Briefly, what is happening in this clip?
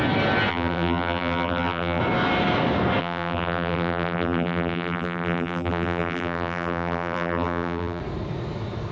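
Jet airliner's engines passing close by, loud, with tones that slide down in pitch as it goes past.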